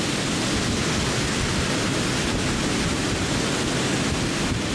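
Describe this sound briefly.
Ocean surf: waves breaking and washing up the beach in a steady rush, with wind buffeting the microphone in low, gusty rumbles.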